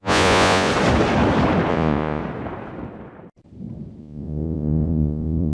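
Thunder-like noise. A sudden loud crack rolls away over about three seconds and cuts off abruptly. A second, lower rumble then swells and fades.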